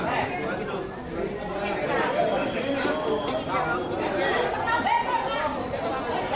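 Several people talking over one another close by: steady crowd chatter.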